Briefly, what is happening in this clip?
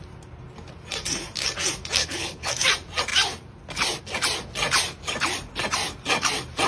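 Hoof knife paring a horse's hoof sole, giving scattered single sharp clicks as it cuts through hard horn.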